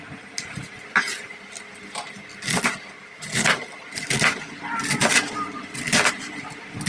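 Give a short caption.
Kitchen knife chopping cabbage on a wooden cutting board.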